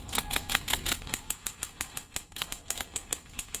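Airsoft gun firing a rapid string of sharp shots, about seven or eight a second, for nearly four seconds.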